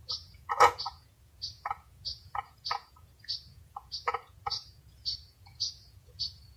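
A cat eating wet food out of a tin, chewing with faint, regular mouth clicks about two to three a second.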